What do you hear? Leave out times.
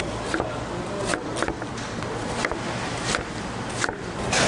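Kitchen knife chopping fruit on a cutting board.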